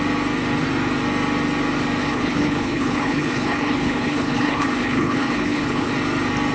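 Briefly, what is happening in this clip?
Steady hum of a generator engine running, with several held tones and no change in pitch.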